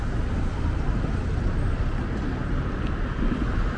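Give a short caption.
Street traffic: cars passing on a city street over a steady low rumble.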